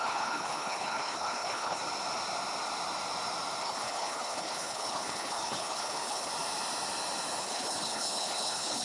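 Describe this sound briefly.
Jet noise from an F-22 Raptor's twin Pratt & Whitney F119 turbofans as the fighter manoeuvres overhead: a loud, steady rush with whining tones that slowly drift in pitch.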